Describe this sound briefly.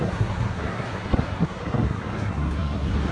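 Wind buffeting the microphone over the steady running of a wheeled excavator's diesel engine.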